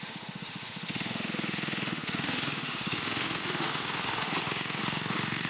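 Mini bike engine running hard under open throttle while the rider holds a wheelie. It gets louder about a second in and is loudest near the end.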